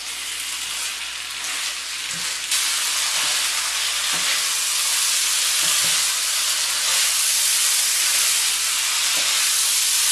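Taco filling of ground beef, rice, beans and corn sizzling in a hot frying pan as a spatula stirs it, with a few brief scrapes of the spatula against the pan. The sizzle grows louder about three seconds in.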